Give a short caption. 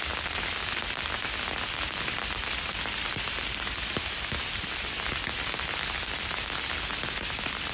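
Steady rain falling, an even hiss with scattered individual drops ticking sharply and irregularly throughout.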